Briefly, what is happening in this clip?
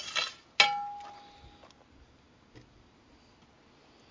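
A metal tool scraping and knocking packed dirt and debris out of a bulldozer: quick scrapes and clinks.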